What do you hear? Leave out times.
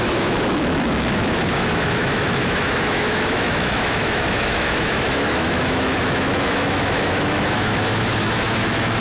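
The 55cc gas engine of a 30% Yak 54 radio-control aerobatic airplane in flight, loud through a small camera microphone mounted on the wing.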